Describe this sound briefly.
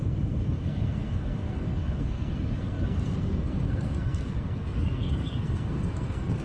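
Airbus A340's four jet engines running at low taxi thrust as it rolls into line-up position.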